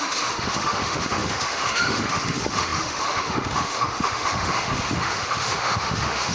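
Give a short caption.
Steady din of a caged laying-hen house: a great many layer hens clucking and calling at once, over a constant irregular clattering.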